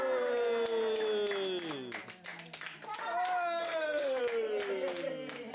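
A group of people clapping, with a voice giving two long falling cheers: one at the start and a second about three seconds in.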